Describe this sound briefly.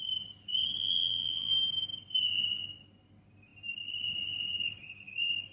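A man whistling an imitation of a cricket's chirping: a thin, high, wavering trill held in one long stretch.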